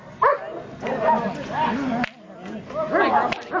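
A Dobermann barking at a protection helper in a hold-and-bark exercise, with one sharp bark about half a second in. People talk over it for the rest of the time.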